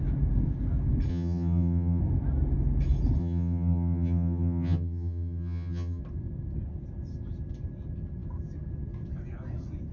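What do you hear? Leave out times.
Cabin noise of a diesel passenger train under way: a steady low rumble of running gear and engine.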